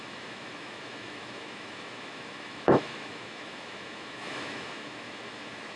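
A drinking glass set down on a table: one sharp knock about two and a half seconds in that dies away quickly, over quiet room tone.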